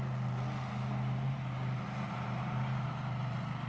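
Monster truck engine running loud at a steady, nearly unchanging pitch.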